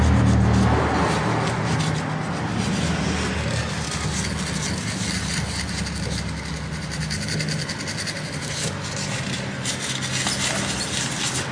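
Toothbrush bristles scrubbing dried thermal paste off a graphics card's GPU die wet with isopropyl alcohol, a soft repeated rubbing and scratching.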